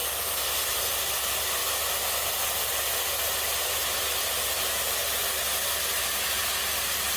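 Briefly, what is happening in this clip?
Water from a hose spray nozzle pouring into an aquarium canister filter to refill it.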